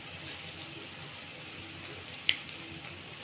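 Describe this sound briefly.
Besan pakora batter sizzling steadily in hot oil in an iron karahi, with occasional sharp pops and clicks.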